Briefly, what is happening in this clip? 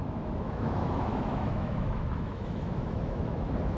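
Road traffic: cars and a pickup passing on a street one after another, the noise swelling as each goes by, over a steady low rumble.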